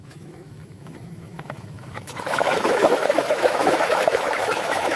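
Water splashing and sloshing as a hand swishes a small plastic toy robot through a tub of water. It starts about two seconds in after a quieter stretch and then stays loud and continuous.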